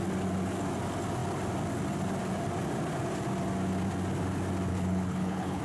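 Kubota DC-70 combine harvester's diesel engine and machinery running steadily while cutting rice: a constant low drone with a steady hum over it.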